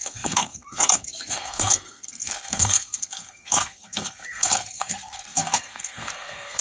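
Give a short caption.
A hand squeezing and turning small whole fish in a wet spice-and-cornflour coating in a steel bowl.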